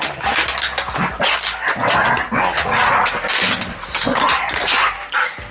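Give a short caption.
Two dogs play-fighting: irregular barks and growls amid scuffling and clicks of bodies and paws.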